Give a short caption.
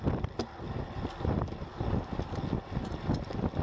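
Wind buffeting the microphone of a bike-mounted action camera on a moving road bicycle, with road and tyre noise underneath and a few sharp clicks scattered through.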